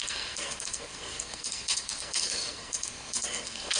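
Computer keyboard being typed on: a string of light key clicks at an uneven pace as a word is entered.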